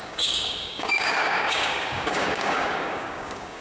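Squash rally: a few sharp knocks of racket and ball off the court walls, roughly a second apart, with short high squeaks from the players' shoes on the court floor.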